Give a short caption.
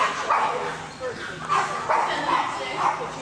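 Dog barking and yipping in repeated short bursts, over people talking and a steady low hum.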